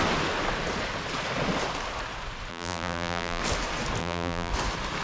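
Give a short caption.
Small sea waves washing up onto a pebble beach.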